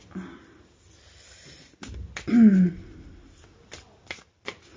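Osho Zen tarot cards being handled and shuffled: scattered light clicks and taps. A brief falling vocal hum about two and a half seconds in is the loudest moment.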